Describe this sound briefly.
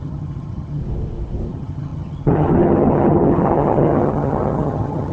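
Thunder during a severe thunderstorm.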